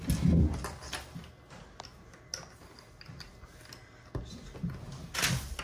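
Small plastic LEGO DOTS tiles and bricks clicking and tapping as they are picked out of a plastic tray and pressed together by hand: scattered single clicks with quiet in between. A short low hum near the end.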